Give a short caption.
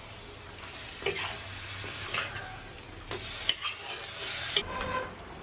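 Raw pork pieces sizzling as they fry in hot oil in a black iron wok, stirred with a metal spatula that scrapes and knocks against the pan.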